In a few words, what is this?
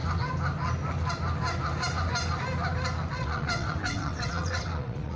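goose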